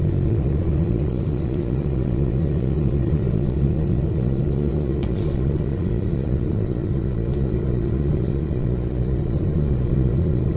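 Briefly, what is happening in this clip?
A 4WD's engine running as it drives along a sandy desert track, a steady low drone heard from inside the cabin.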